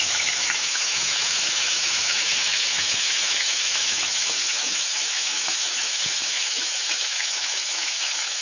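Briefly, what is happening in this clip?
Koi fish (climbing perch) deep-frying in hot oil.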